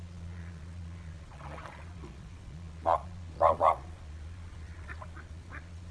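A dog barking three times in quick succession about two and a half seconds in, over a steady low background hum.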